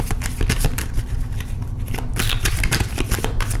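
A deck of tarot cards being shuffled by hand: a quick run of papery card clicks and flutters, loudest a little over halfway through.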